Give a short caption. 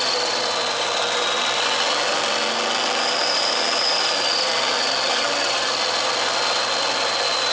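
A Freightliner dump truck's diesel engine is running while its hydraulic hoist pump whines, raising the dump bed.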